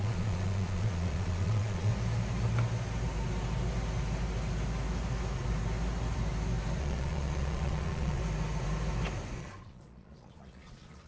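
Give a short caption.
Chris-Craft Catalina 281's port 305 V8 inboard engine idling steadily on a test run.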